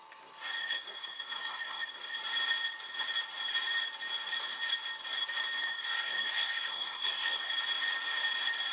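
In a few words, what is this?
shop vacuum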